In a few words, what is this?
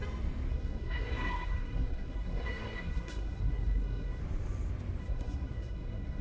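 car horn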